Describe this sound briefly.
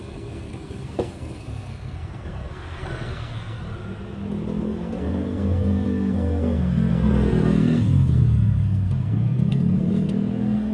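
A chainsaw revs up and down in repeated bursts as it cuts sections off the top of a tree trunk.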